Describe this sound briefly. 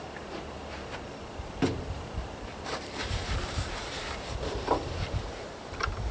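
A wrench working on lead-acid battery terminal nuts while cable connections are tightened: scattered light metal clicks and clinks.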